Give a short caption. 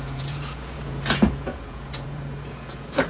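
Metal hand tools and engine parts handled on a workbench: scattered clinks and knocks.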